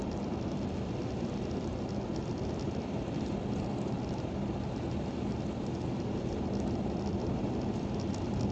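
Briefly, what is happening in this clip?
Steady road and tyre noise from a car driving on a wet highway in rain, heard from inside the cabin, with a low hum under it and occasional faint ticks of rain on the windscreen.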